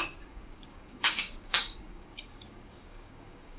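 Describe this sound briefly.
Three short clatters of kitchenware around an aluminium pressure cooker.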